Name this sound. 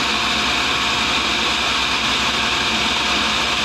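grinder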